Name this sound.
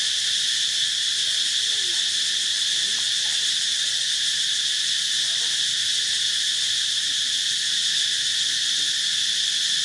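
insects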